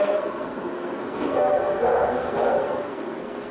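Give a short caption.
Dogs barking in shelter kennels, in several bouts.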